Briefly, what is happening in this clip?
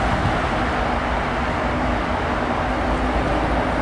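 Road and engine rumble of a fire brigade truck driving away.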